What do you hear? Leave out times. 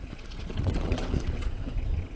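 Mountain bike descending a dirt downhill trail.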